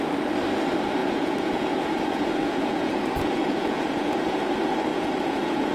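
A Chinese 5 kW diesel air parking heater's fan runs on steadily after the heater has been powered off, in its shutdown cool-down cycle.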